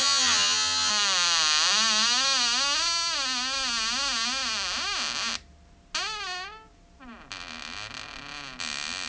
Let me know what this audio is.
Sound effects > Objects / House appliances
I recorded a noisey squeaking wardrobe door hinge using a ZOOM H4 digital recorder.